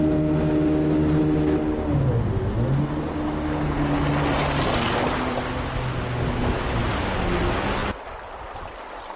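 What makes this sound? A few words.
river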